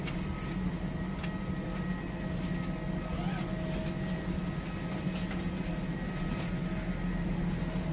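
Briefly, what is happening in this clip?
Steady low machinery hum inside a boarding jet bridge, with faint steady whining tones above it and scattered light clicks.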